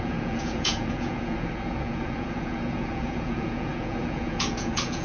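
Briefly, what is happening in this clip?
Restaurant ambience: a steady mechanical hum.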